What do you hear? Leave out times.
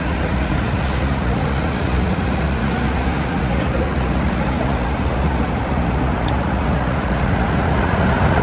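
Street traffic noise.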